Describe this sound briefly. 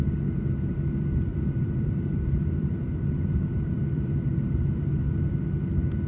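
Airliner cabin noise from a window seat.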